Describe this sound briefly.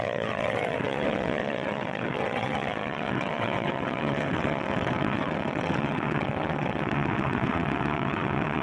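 Trials motorcycle engine revving hard and blipping as the bike climbs a steep rocky slope, the pitch rising and falling repeatedly.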